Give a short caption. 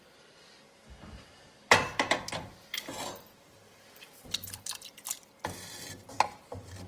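Cooked egg noodles tipped from a saucepan into a pot of chicken broth: wet plops and splashes.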